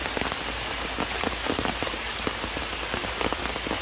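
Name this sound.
rain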